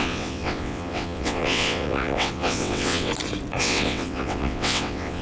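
Noodles being slurped and fried chicken being chewed and bitten, with many short wet clicks and smacks and a few brief slurps.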